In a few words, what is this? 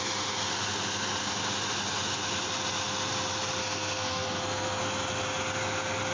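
combine harvester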